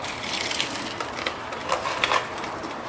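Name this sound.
cardboard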